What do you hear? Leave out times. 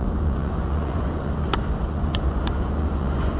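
A boat's engine running steadily, a low drone, mixed with the rush of wind and water.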